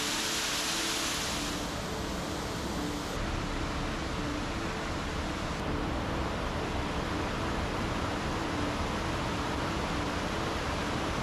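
Steady rush of a waterfall and mountain stream. Its brightness shifts abruptly a few times as the shots change.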